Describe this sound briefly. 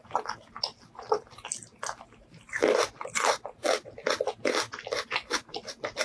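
Close-miked eating sounds: crisp crunching bites and chewing of food in quick succession.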